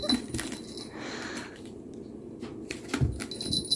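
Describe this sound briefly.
Kittens scampering and pouncing on carpet while playing with a wand toy: scattered soft thumps and scuffles.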